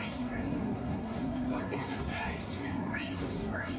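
Voices talking in short phrases over a steady low hum and a constant low rumble.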